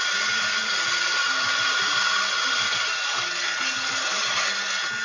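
Drill press boring into a block of wood: a steady motor whine with the rushing noise of the bit cutting, which stops sharply just before the end.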